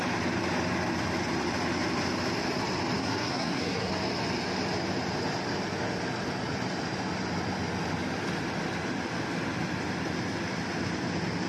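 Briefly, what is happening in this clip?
Iseki HC80 rice combine harvester running steadily as it cuts rice, its engine and threshing machinery making an even, continuous hum.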